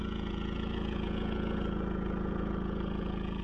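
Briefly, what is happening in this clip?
Mk3 Ford Focus ST's turbocharged 2.0-litre four-cylinder idling through an AWE aftermarket exhaust, heard close at the twin tailpipes.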